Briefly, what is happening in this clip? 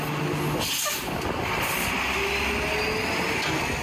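Lodal EVO split-body garbage truck's diesel engine running, its pitch stepping up and down as it revs.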